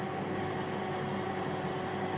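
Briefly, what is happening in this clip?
Tefal Easy Fry & Grill air fryer running.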